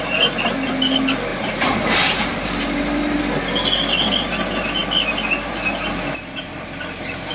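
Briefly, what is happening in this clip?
Bulldozer's steel tracks squealing in many short, irregular squeaks as it moves, over the steady running of its diesel engine.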